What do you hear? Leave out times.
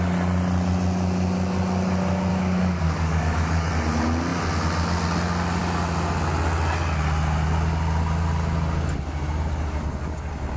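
Case MX170 tractor's diesel engine working hard under load while towing a stuck Massey Ferguson and trailer through mud.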